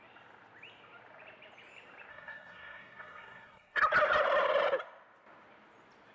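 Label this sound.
wild turkey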